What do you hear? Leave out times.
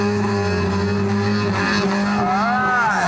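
Car engines running hard in a demolition drag race.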